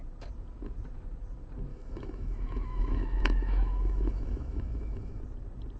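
Low engine and road rumble of a car driving, picked up inside the cabin by a dashcam. The rumble swells around the middle, with a sharp click about three seconds in.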